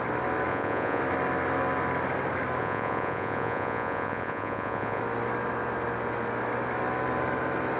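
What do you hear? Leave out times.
1969 Polaris Mustang snowmobile's 372 cc JLO two-stroke engine running under way, its pitch wavering up and down with the throttle.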